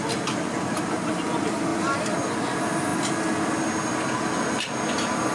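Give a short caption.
Steady hum and whir from the Oigawa Railway ED90 rack electric locomotive ED902.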